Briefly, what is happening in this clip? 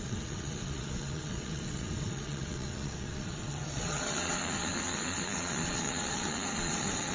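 Supra boat's inboard engine running.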